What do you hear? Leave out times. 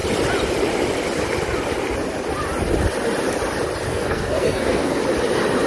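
Rough lake surf washing and breaking steadily onto a sandy shore, with gusty wind rumbling on the microphone.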